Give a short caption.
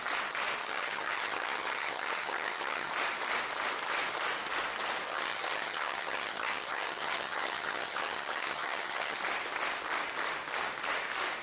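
Concert audience applauding steadily.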